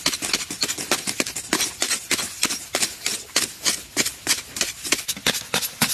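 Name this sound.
knocking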